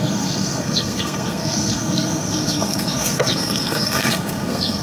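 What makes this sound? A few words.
bird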